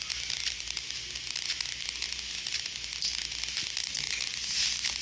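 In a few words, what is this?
crackle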